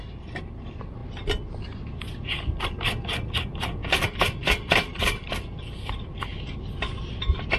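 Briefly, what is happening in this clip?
Irregular metallic clicks, clinks and scrapes from handling a cordless drill and a steel hose clamp against a chrome wire shelf, coming in scattered bursts. The drill's motor is not running.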